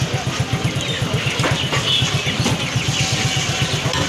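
A small engine idling nearby with a rapid, steady low throb. A couple of faint knocks from a knife striking the wooden chopping block come through about halfway in.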